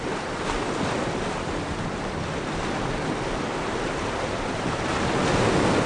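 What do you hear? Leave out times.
Ocean surf breaking and washing up the beach, with wind.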